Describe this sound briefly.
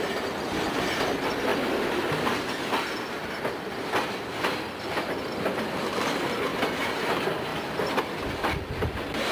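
Freight cars rolling past close by: a steady rumble of steel wheels on rail, with the repeated clicks of wheels crossing rail joints.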